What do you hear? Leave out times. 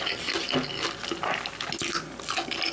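Close-miked chewing of pizza.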